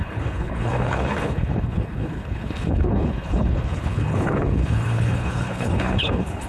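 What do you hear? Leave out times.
Motorcycle engine running steadily while riding along a street, with wind buffeting the microphone in gusts.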